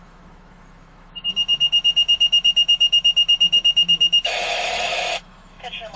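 Fire dispatch alert: a high beep pulsing rapidly, about eight beeps a second for some three seconds, then a short, loud burst of radio static before the dispatcher's voice comes through.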